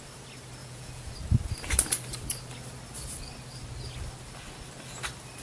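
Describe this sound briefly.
Scattered light clicks and knocks of a pony moving on packed dirt while led on a chain lead shank.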